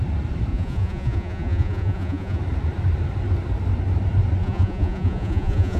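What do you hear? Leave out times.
Amtrak Superliner bilevel passenger cars rolling past on the elevated track: a steady, loud low rumble of wheels on rail that does not let up as the cars go by.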